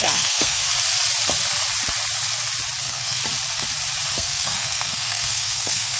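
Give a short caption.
Carrots, green bell pepper and onion stir-frying in hot oil in a pan: a steady sizzle, with a few light clicks from the spatula turning the vegetables.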